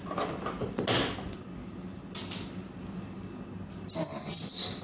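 The plastic lid of a small pet carrier being closed and pressed shut: a few clicks and knocks, then a shrill squeak lasting about a second near the end.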